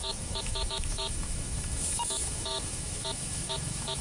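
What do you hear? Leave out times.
Metal detector sounding short, repeated beeps at one steady pitch as its search coil is swept over a dug hole, the signal of a metal target still in the soil. The beeps come in two runs.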